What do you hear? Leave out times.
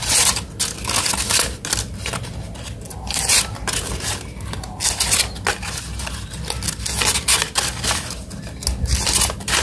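Pleated paper cupcake liner being flattened and folded by hand: faint, irregular crinkling and rustling of the paper as it is creased.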